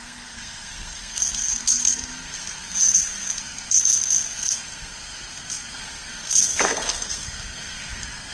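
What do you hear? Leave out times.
A hooked golden perch splashing beside a kayak while held in metal lip grips.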